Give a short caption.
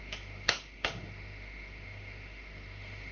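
A table knife tapped against a raw egg's shell to crack it.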